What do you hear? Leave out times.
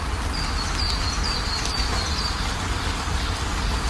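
A rain-and-birdsong ambience recording: steady rain falling.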